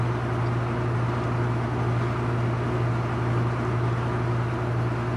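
Steady machine hum: a low drone under an even rushing noise, unchanging throughout.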